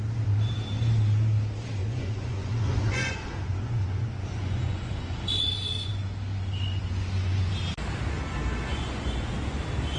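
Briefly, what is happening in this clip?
Busy city road traffic running past, with car horns honking several times.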